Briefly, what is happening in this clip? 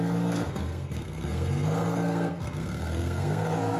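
Demolition derby car engines revving hard.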